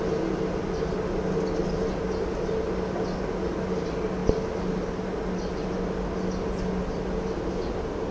Njegoševa ulica, Maribor, Slovenia - telephone pole box
resonance inside a cable box mounted on the side of a telephone pole, captured with contact microphones